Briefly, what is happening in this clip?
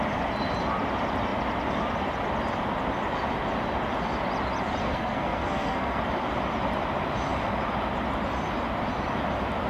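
Freight train cars rolling past, a steady even noise of wheels on rail with no engine sound standing out.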